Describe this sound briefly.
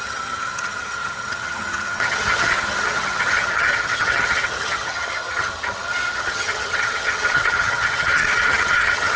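A 4WD driving off-road, recorded from on board: a steady hiss with a constant high whine.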